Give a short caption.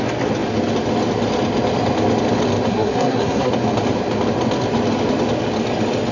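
Electric drill running steadily as it drills 3/16-inch screw holes through hand-forged 1/8-inch iron flat-bar strap hinges, with a couple of light metal clicks.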